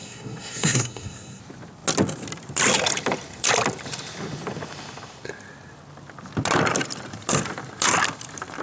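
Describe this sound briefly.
Thin sheet ice on a lake cracking and shattering as a kayak paddle chops through it.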